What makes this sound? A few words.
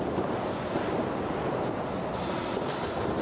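paintball marker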